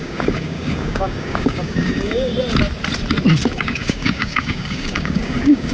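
Irregular light clicks and knocks from a person walking while holding a radio transmitter, with faint voices in the background.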